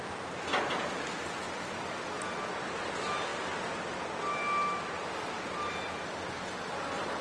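Steady rushing noise of water and wind around a large motor yacht under way, its wake washing along the hull. A single short knock sounds about a second in, and a few brief high tones come a few seconds later.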